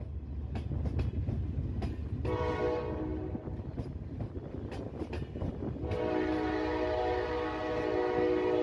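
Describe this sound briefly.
Passenger train passing.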